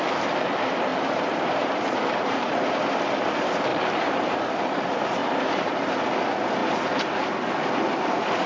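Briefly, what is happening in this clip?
A steady rattling rush of coffee cherries pouring off a metal chute into a bin and being raked.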